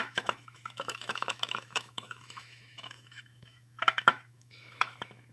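Small plastic toy pieces handled by hand: a run of light clicks and clatters from a plastic toy cabinet and its tiny contents, with a louder cluster about four seconds in.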